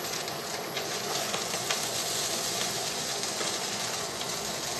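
Egg fried rice sizzling steadily in a pot while it is stirred with a wooden spatula, with a few faint scrapes.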